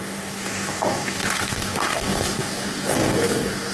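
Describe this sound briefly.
Minced meat, onion and carrots frying in a pan with a steady sizzle.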